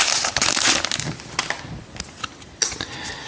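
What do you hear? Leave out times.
Foil wrapper of a Pokémon booster pack crinkling as it is handled and torn open.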